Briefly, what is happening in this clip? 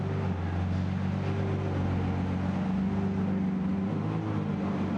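Ferrari F12berlinetta's V12 engine, in Novitec N-Largo form, idling steadily.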